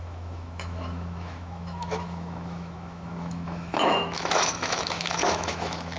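Clear plastic hardware bag crinkling and rustling loudly, with metal bolts clinking inside, starting about three and a half seconds in. Before that there are a few light clicks of parts being handled, over a steady low hum.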